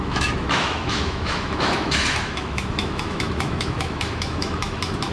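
A spoon clinking against a steel bowl as eggs are beaten by hand. It starts with slower, heavier strokes and settles into fast, regular clinks at about five a second, over a steady low background hum.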